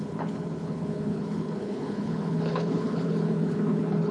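Hitachi 210 excavator's diesel engine running steadily while the machine works, with a couple of light metallic knocks as the bucket swings.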